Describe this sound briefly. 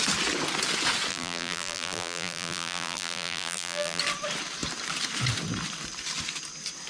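Irregular crackling and snapping of dry leaves and twigs in forest undergrowth.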